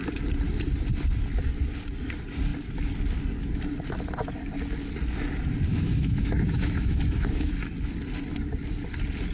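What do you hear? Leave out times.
Mountain bike rolling down a rough dirt trail: tyre and wind rumble with constant clicks and knocks from the frame and chain over bumps.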